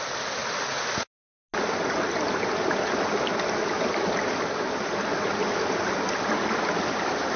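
Small mountain waterfall and the rocky stream below it rushing steadily. The sound cuts out completely for about half a second, at an edit, then the water resumes.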